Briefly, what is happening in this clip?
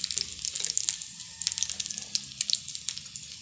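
Chicken nuggets shallow-frying in hot oil in a pan, sizzling and crackling, with a metal spatula scraping and clicking against the pan as they are turned.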